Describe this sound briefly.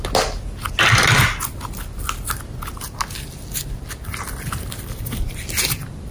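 Glossy slime being pulled out of plastic molds and squeezed by hand: sticky crackles and small clicks.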